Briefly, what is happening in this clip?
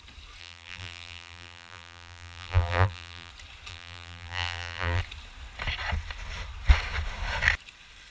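Knocks and clicks of gear being handled on a plastic fishing kayak on open water, over a steady low background of water and wind noise.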